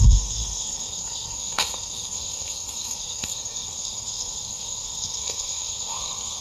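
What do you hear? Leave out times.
Steady, finely pulsed high chirring of a night chorus of crickets and other insects in tropical forest.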